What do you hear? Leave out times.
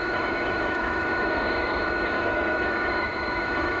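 Medium-wave AM reception on an Audi MMI Basic car radio tuned to 621 kHz: steady static and hiss with a high, steady whistle through it, and no clear programme.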